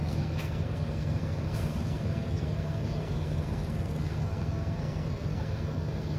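Steady low mechanical hum over an even background rumble, with a few faint clicks in the first two seconds.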